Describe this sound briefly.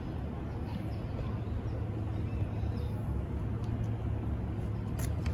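Steady low outdoor rumble.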